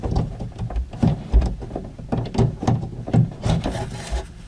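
Irregular clicks, taps and knocks of a hand working inside a 2017 Ford F-150's tailgate cavity, pinching a wiring harness connector and sliding it off the tailgate lock actuator, the harness and hand knocking against the sheet-metal panel. The sharpest knock comes a little after three seconds in.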